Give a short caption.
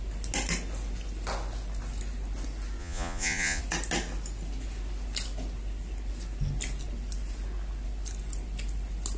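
Metal spoon clicking and scraping against a ceramic plate in short, scattered taps while food is scooped up, with soft chewing between them.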